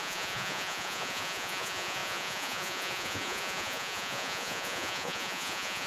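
Light rain pattering steadily, a drizzle. A small knock about five seconds in.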